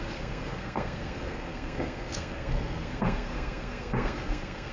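Footsteps on stone paving: soft, separate steps, about one a second.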